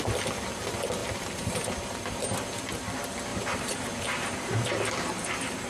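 Hoofbeats of an Oldenburg gelding cantering on sand arena footing: soft, faint, irregular thuds.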